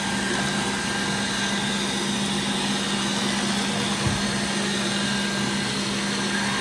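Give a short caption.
Dreame F9 robot vacuum cleaner running.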